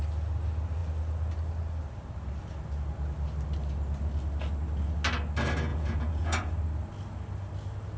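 Steady low outdoor rumble, with a short burst of clicks and clatter about five and a half to six and a half seconds in as the replacement temperature probe and its mounting hardware are handled on the pellet grill.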